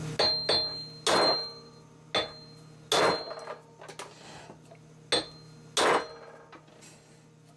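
Hammer blows striking the steel handle of a hub puller, about seven sharp metal-on-metal strikes at an uneven pace, several leaving a brief ring. There is a pause of about two seconds in the middle. The blows drive the puller to break the tapered hub off the Dana 44 axle shaft.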